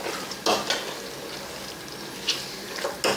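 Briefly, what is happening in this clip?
Metal ladle stirring beef frying in a spice paste in a metal pot, scraping the pot over a steady sizzle.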